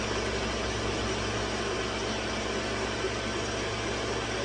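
Countertop blender running steadily at one speed, blending eggnog as green food colouring mixes through it.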